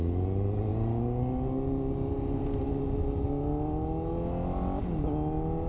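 Honda CBR1000RR-R Fireblade's inline-four engine pulling away from a stop, its pitch rising steadily through first gear. About five seconds in there is a quick upshift to second, a brief drop in pitch, and it climbs again.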